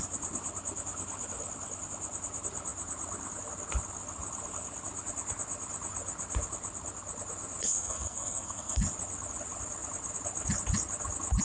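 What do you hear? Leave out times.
A steady high, even cricket trill, with irregular sharp taps of a fingertip on a phone's touchscreen as it types on the on-screen keyboard. The taps come in runs and are the loudest sounds.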